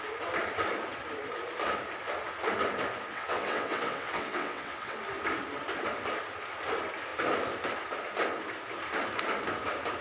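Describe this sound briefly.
Bar-winged prinia (ciblek) singing without a break: a fast, unbroken run of short chirps.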